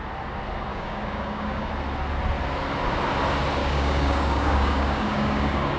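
A car coming along the street, its engine and tyre noise growing steadily louder.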